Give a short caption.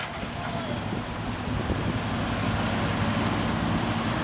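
Diesel engine of a demolition excavator running steadily as its grapple tears into a collapsed timber-and-brick building, with several crashes of splintering wood and falling debris.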